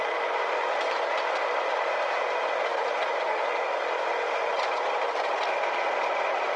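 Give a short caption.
Miniature ride-on garden railway train running along its narrow-gauge track: steady rolling rattle of small wheels on the rails with a steady whine from the drive.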